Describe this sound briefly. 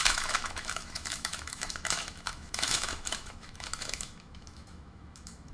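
Foil wrapper of a Pokémon Sun & Moon booster pack crinkling as it is handled and torn open by hand.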